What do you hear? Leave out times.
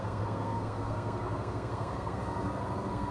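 Freight train of hopper wagons rolling past slowly, a steady rumble of wheels on rail. High wheel squeal runs over it.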